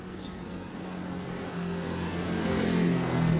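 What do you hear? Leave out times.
A motor vehicle passing close by.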